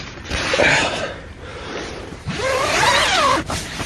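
A tent door zip pulled in two long strokes, the second with a rising-then-falling whirr, with nylon tent fabric rustling.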